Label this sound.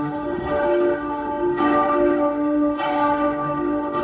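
church bell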